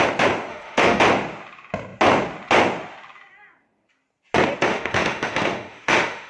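Firecrackers going off in an irregular series of sharp bangs, each trailing off in a short echo. The bangs pause for about a second partway through, then a few more follow.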